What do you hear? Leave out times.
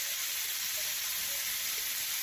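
Boneless chicken and vegetable skewers sizzling in an oiled grill pan: a steady, even high hiss.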